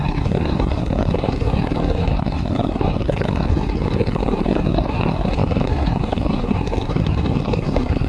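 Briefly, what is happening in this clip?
Touring motorcycle cruising at a steady highway speed: a constant rush of wind over the microphone with the engine running underneath, holding an even level throughout.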